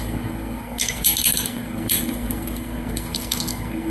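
A few faint sharp clicks of handling over a low steady hum: a cluster about a second in and one more near two seconds.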